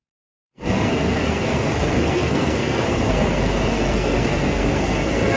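About a second of dead silence, then steady city street traffic noise with no single engine standing out.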